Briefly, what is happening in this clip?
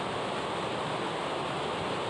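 Waterfall cascading over rock slabs into a pool: a loud, steady rush of water that never lets up.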